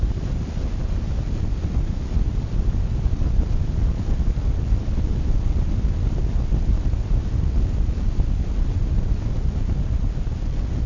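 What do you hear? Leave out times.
Steady low rumble of road and wind noise inside a car cruising at highway speed.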